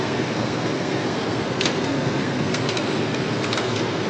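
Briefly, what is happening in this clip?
Steady rushing background noise, like ventilation or a busy concourse.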